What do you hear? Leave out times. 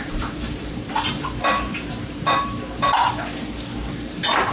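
Kitchen dishes and utensils clinking and knocking against each other: a string of separate sharp clinks and clunks, a few ringing briefly.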